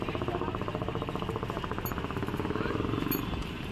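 A motor vehicle's engine running close by with a rapid, even pulsing beat. It eases off about three and a half seconds in.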